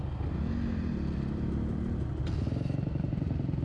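Dirt bike engine running close by, its firing pulses growing louder and choppier about two and a half seconds in, just after a brief rush of noise.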